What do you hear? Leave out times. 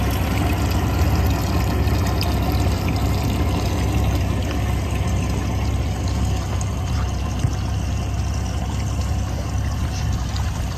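Steady splashing and lapping of seawater against the water's edge or a hull, with a low rumble underneath.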